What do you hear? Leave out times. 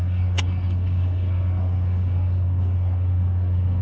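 A steady low hum that does not change in pitch or level.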